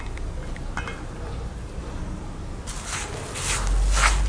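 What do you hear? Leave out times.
Hands rubbing melted butter into flour in a metal bowl.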